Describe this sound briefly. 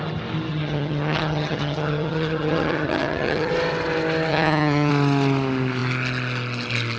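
Edge 540 aerobatic monoplane's engine and propeller droning through a display routine.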